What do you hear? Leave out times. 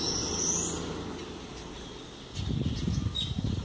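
Birds chirping in the background over a low steady hum.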